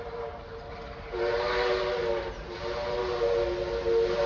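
Approaching steam locomotive's chime whistle, several notes held together as a steady chord. It grows louder just over a second in, breaks off briefly, then sounds again in a second long blast.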